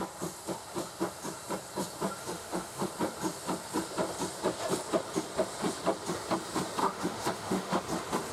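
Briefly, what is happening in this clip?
Steam locomotive hauling a goods train, its exhaust chuffing in a regular beat with steam hiss. The beats grow louder and quicken slightly as it draws near and passes.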